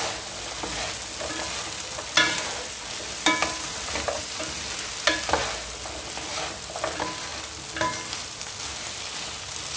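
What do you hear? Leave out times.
Long beans, carrots and bell pepper sizzling in a hot oiled nonstick frying pan.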